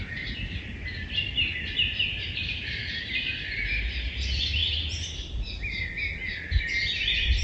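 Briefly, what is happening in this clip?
Several wild songbirds singing and chirping at once, their songs overlapping without pause, over a faint low rumble.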